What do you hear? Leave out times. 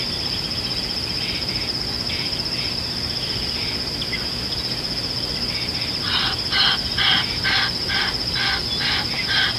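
Birds calling.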